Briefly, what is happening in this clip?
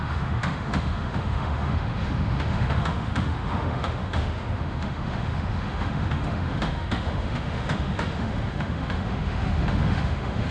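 Freight cars of a passing train rolling by.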